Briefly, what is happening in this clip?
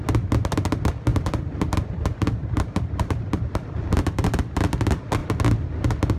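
Fireworks finale barrage.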